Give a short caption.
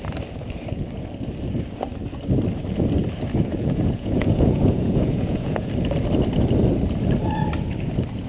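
Mountain bike ridden fast along a dirt trail: a constant rumble of tyres on the ground with frequent knocks and rattles as it goes over bumps.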